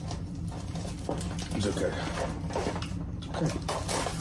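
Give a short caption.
A small cardboard box being handled and opened: scattered soft clicks and rustles over a steady low hum.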